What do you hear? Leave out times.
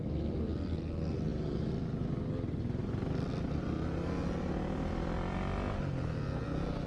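The rider's own Honda 250 motorcycle engine running under way.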